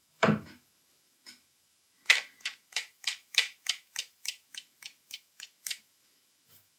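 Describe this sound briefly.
A paintbrush is tapped over and over to splatter watercolour paint onto the paper.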